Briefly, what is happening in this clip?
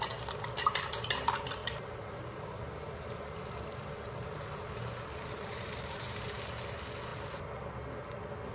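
Long cooking chopsticks beating eggs against a glass bowl.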